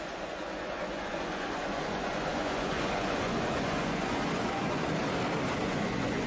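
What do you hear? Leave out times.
Class 47 diesel-hauled passenger train passing close by on the main line: a steady rumble and clatter of coach wheels over the rails.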